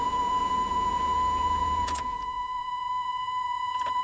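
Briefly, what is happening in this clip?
A 1996 Chevrolet Suburban's engine runs on its newly replaced ignition lock cylinder.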